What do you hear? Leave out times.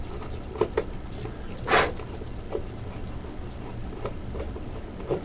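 Light scattered clicks and taps of a small screwdriver and wire terminals being worked at a terminal strip.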